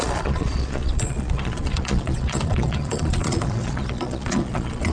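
Irregular small metal clicks and taps as a clevis pin is worked into a boat boom's gooseneck fitting by hand, over a low steady rumble.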